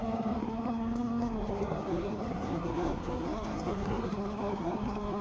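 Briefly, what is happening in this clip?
VW Lupo GTI Cup car's 1.6-litre four-cylinder engine heard from inside the cabin at racing speed, held high in the revs with road and wind noise.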